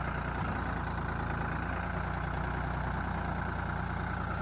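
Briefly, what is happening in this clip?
Ford 3000 tractor's three-cylinder engine running steadily.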